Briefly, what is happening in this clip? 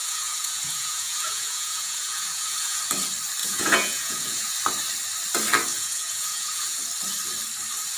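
Sliced vegetables and ridge gourd peel frying in oil in a metal pan, a steady sizzle.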